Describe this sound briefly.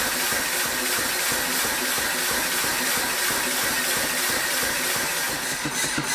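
Massey power hammer running.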